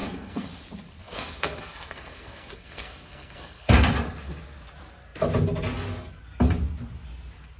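Rusty sheet-metal stovepipe being handled and fitted into place: several sudden knocks and clatters of the metal pipe with scraping between them, the loudest about halfway through.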